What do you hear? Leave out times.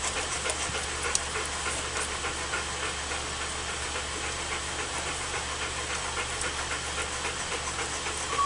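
Alaskan Malamute puppies nursing, with faint smacking ticks for most of the stretch.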